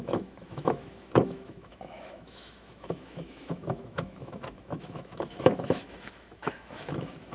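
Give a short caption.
Quick runs of ratchet clicks with small metal scrapes and rattles as an 8mm ratchet undoes the two bolts holding a blower motor resistor.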